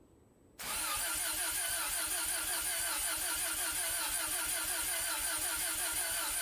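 Starter cranking a freshly rebuilt bridgeported Mazda 13B-REW rotary engine on a cold first start. It begins about half a second in and turns over steadily with an even pulsing, without the engine catching. The owner suspects the engine is flooded.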